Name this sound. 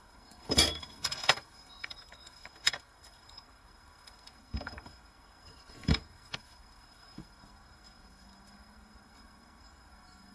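wooden boards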